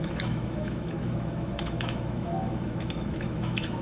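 A person chewing a bite of white-chocolate-covered strawberry: a few small, sharp mouth clicks over a steady low hum.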